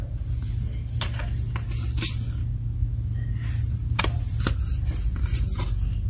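Thick vintage postcards being handled and shuffled by hand: a few short, crisp rustles and card-edge flicks spaced about a second apart, over a steady low hum.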